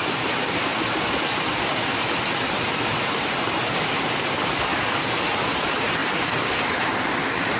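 Steady, even hiss of background noise, with one faint click about six and a half seconds in.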